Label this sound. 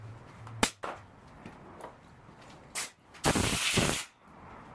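router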